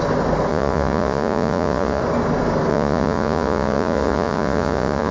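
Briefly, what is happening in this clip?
Steady mechanical drone from a supermarket goods yard where a refrigerated home-delivery box van stands.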